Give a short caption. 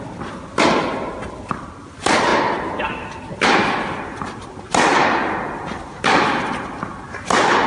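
Tennis rally.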